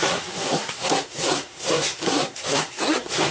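A hand rubbing back and forth across a surfboard deck, about three strokes a second.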